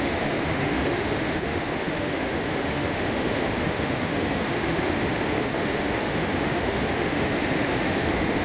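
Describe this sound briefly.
Steady rain falling on garden plants and a wet deck.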